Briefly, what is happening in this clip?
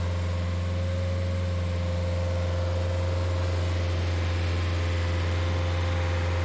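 Rayco Super RG50 stump grinder's engine running steadily, a strong low hum with a thin steady whine above it, as the machine drives across the ground.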